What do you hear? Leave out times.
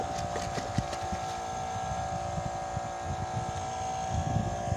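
Boat engine running at a steady speed, its pitch unchanging, with wind buffeting the microphone.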